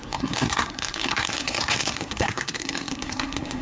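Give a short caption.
A car tyre rolling slowly over a row of shiny Christmas bauble ornaments and crushing them: a long, irregular run of sharp cracks and crunchy snaps, over a steady low engine hum.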